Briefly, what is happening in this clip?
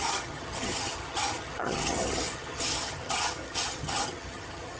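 Wooden spatula stirring and scraping vermicelli roasting in ghee around a non-stick kadai.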